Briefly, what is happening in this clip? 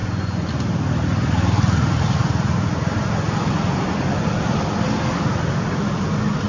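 Road traffic noise.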